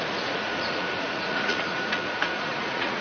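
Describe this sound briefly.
Steady hiss of quiet room noise.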